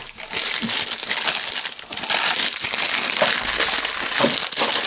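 Funko Mystery Minis blind boxes and the foil bags inside being torn open by hand: crinkling and ripping that gets busier and louder about two seconds in.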